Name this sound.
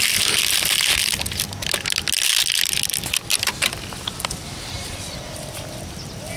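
hand handling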